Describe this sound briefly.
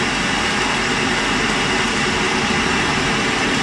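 Silver fountain firework burning with a steady spraying hiss.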